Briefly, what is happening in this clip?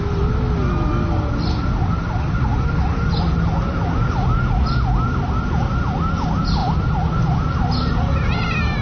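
Cats yowling while mating: low, drawn-out wails that waver and slide down in pitch. Under them run a steady low rumble and a fast, even pulsing tone.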